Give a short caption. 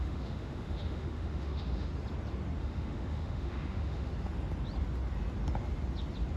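Small birds chirping on and off in short, high notes.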